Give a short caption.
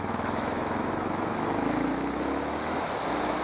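Wind rushing over the microphone of a camera moving along a road.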